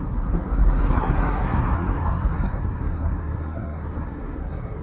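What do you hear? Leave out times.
Steady engine drone and road noise heard inside a moving car.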